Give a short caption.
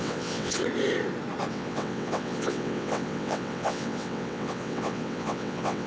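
Nib of a Noodler's Tripletail fountain pen writing cursive across paper: a faint, soft scratching of pen strokes with small ticks, from a smooth, wet nib used with no pressure.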